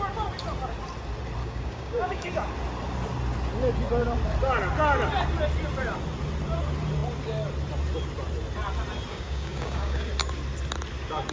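Footballers' voices calling out across the pitch during play, over a steady low rumble. A few sharp clicks come near the end.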